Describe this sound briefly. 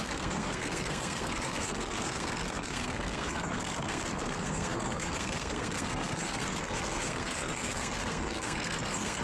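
Running noise of a moving express passenger train heard from an open window, with wind rushing over the microphone.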